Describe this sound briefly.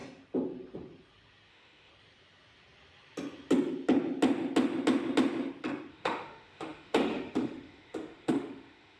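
Hammer driving nails into wooden formwork boards: a few scattered blows.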